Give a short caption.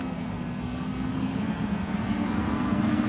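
Fire engine approaching and passing close by, its siren sweeping up and down in pitch over its running engine.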